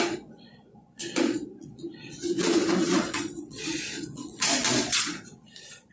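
Screwdriver taking out the cover screws at the back of a desktop computer case: intermittent metal clicks, scrapes and clatter in several separate bursts.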